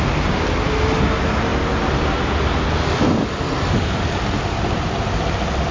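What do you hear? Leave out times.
Road traffic passing close by over a steady low rumble.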